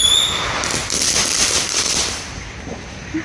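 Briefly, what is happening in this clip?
Fireworks.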